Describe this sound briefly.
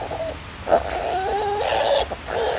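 Piglet squealing while held on its back for castration.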